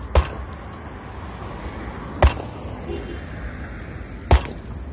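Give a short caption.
Sledgehammer blows on a rebar-reinforced concrete slab.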